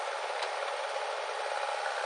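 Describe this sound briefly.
Diesel engines of a JCB backhoe loader and a tractor running steadily while the backhoe loads soil into the tractor's trolley. The sound is a thin, even drone with no bass and a faint click or two.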